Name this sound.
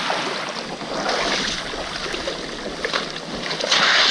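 water splashing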